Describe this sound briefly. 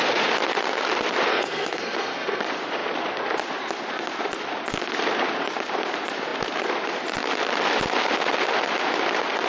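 Aerial fireworks display: dense crackling from bursting shells, with many sharp bangs.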